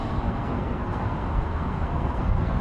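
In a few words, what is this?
bird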